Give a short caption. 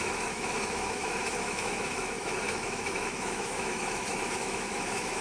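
A steady machine drone holding several constant tones, with no breaks or changes.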